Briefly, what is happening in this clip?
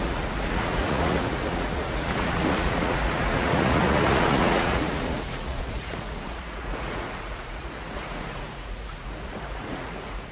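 Sea waves breaking on a rocky shore.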